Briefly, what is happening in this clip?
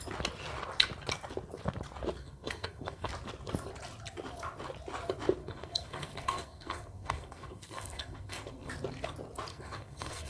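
A person chewing and crunching food close to the microphone: a steady run of small, sharp clicks and crunches.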